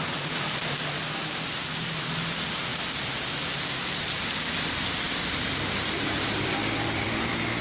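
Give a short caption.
Heavy rain pouring onto pavement and a flooded street, a steady hiss.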